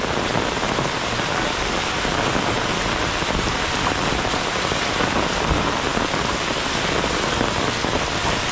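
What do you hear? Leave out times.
Heavy rain falling steadily on bamboo and dense foliage.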